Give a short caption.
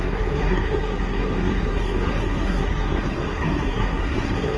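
Diesel engines of a heavy-haul pull truck and push truck working steadily under a roughly 414,000 lb combined load as the convoy rolls slowly past: a constant low rumble with a faint steady whine above it.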